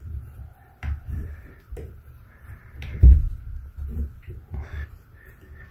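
Shut-off valves on a water manifold being turned by hand: faint handling noises and small clicks, with one sharp click a little over three seconds in.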